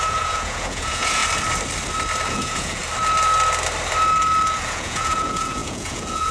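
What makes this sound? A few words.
back-up alarm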